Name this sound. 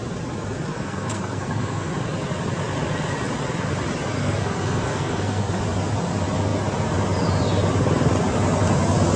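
vehicle engine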